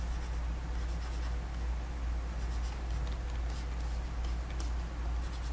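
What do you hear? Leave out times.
Stylus scratching and lightly tapping on a graphics tablet, with scattered faint strokes, over a steady low hum.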